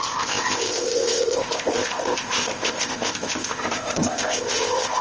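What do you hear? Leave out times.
A flock of chickens clucking.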